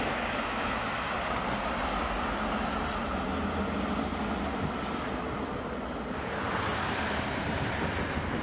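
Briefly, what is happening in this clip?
Trams on street track. First an electric tram pulls away from a stop with a steady, multi-toned electric motor whine.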